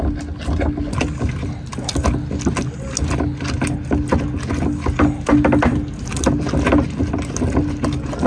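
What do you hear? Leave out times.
Utensils clicking and knocking in a quick, irregular run, opening with two sharp knocks, over a steady low hum.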